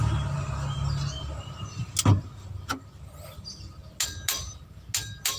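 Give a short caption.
Scattered sharp metallic clicks and clinks of hand tools on the cylinder head of a Mitsubishi L300 diesel engine as the head bolts are tightened to final torque with a torque wrench.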